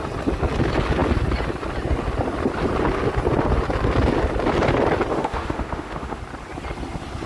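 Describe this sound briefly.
Car driving along a road, heard from inside: steady road and engine noise with wind buffeting the microphone at the side window, swelling and easing.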